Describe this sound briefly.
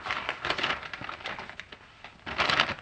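Paper rustling and crinkling as Bible pages are leafed through to find a passage.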